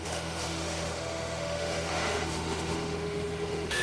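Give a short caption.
Dyson 360 Vis Nav robot vacuum running across a hard floor in auto mode, which ramps up suction when it senses heavy dirt. Its motor gives a steady high-pitched whine over a low hum.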